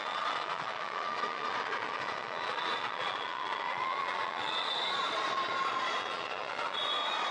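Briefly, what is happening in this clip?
Loud, constant din of a busy multi-court gym during volleyball play: many overlapping voices and shouts, with the thuds of volleyballs being hit.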